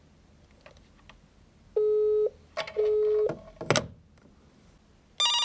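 Telephone busy tone on a line the other end has hung up: two beeps of about half a second at the same low pitch, half a second apart, followed by a clatter. Near the end a telephone starts ringing with an incoming call.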